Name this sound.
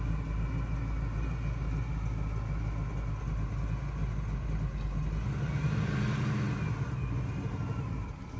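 car engine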